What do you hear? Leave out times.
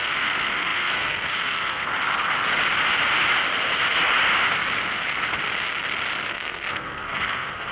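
Steady rolling noise of a velomobile heard from on board: tyres hissing on asphalt, with the whir of its chain drivetrain inside the shell.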